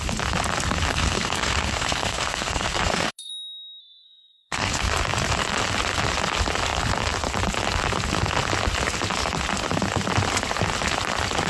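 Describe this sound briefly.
Heavy monsoon downpour: a dense, steady rush of rain hitting wet ground, full of fine drop ticks.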